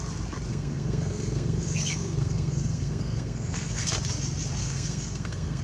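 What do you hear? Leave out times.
Leaves and branches rustling as a monkey climbs a tree.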